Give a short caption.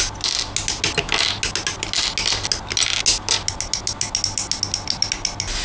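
Hobby side cutters snipping plastic model-kit parts off their runners, with the parts clicking and snapping as they are handled and fitted together.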